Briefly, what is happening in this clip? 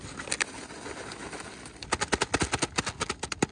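Plastic zip-top bag crinkling as it is handled while fish fillets are coated in breading mix. A few sharp crackles come first.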